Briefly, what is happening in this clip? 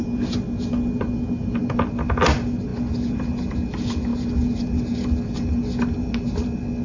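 Light scattered clicks and taps of a screwdriver and small laptop parts being handled on a tabletop.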